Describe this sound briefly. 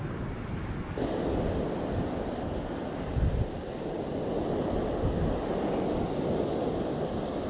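Rough sea surf washing on the shore, with wind buffeting the microphone in a heavy low rumble.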